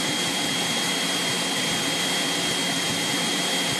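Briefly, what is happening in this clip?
Steady drone of a single-engine light aircraft's engine and propeller heard inside the cabin, with a thin steady high tone above it.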